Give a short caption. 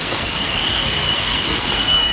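Jungle insects calling in a high, steady whine.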